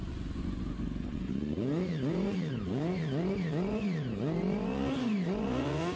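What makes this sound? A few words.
motorcycle engine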